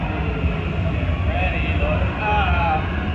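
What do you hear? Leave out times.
Steady low rumble of a dark-ride vehicle moving along its track, with scattered voices of other riders in the background.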